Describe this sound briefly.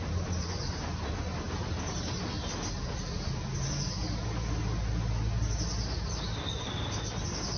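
Small songbirds making short, high, thin calls again and again, over a steady low background rumble.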